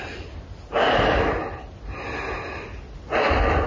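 A man breathing hard while hiking uphill: three heavy, noisy breaths about a second apart, the first and last the loudest.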